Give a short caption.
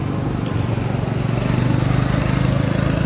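A motor vehicle passing by.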